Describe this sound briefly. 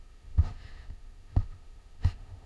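Climbing carabiners clicking against bolted anchor chains as the rope is clipped in at the top anchor.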